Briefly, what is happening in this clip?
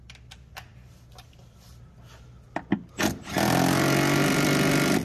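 Cordless brushless impact wrench driving the upper mount bolts of a 2007 Honda Odyssey's new rear shock.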